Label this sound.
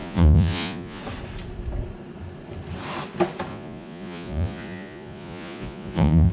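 wire cutting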